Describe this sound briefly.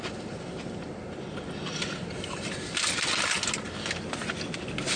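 Someone eating a crispy fried chicken sandwich: quiet crackles and scrapes of chewing and handling.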